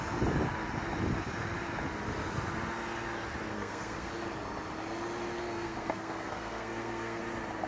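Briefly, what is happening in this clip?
Steady mechanical hum, like a motor or engine running, with a few held tones that waver slightly in pitch.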